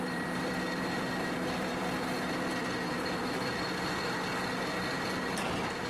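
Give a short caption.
Sawmill machinery running with a loud, steady hum of several tones.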